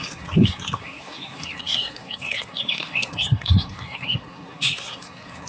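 Songbirds chirping and singing over the faint steady rush of a river, with a few brief low thumps, the loudest about half a second in.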